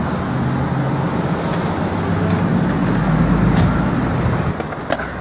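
A small car driving slowly past close by on wet asphalt, its engine hum and tyre noise swelling to a peak about three and a half seconds in and then fading away. Near the end a few sharp clicks stand out.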